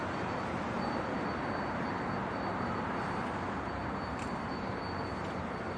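Steady outdoor city noise from an elevated station platform: an even wash of distant traffic and rumble with no distinct events, and a faint high steady whine.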